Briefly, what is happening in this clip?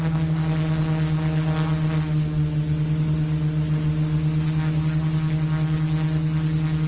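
Multirotor's brushless motors and propellers humming steadily in flight, close to the microphone.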